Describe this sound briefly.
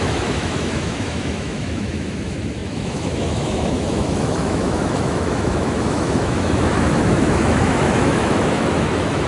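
Atlantic Ocean surf breaking and washing up the beach, swelling and ebbing wave by wave.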